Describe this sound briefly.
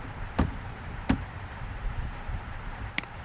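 Computer keyboard keys tapped in an irregular run of clicks.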